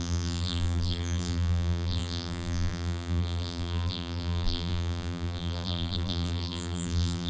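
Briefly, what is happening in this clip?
Small birds chirping and twittering in a field, many short high calls scattered throughout, over a steady low background rumble.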